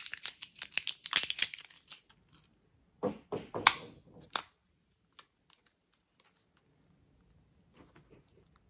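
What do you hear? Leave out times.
Packaging being torn and crinkled open: a series of tearing and crinkling bursts.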